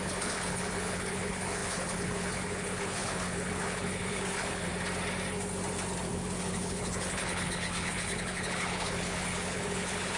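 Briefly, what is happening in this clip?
Tractor engine running steadily, pulling a New Holland 273 square baler that is working behind it.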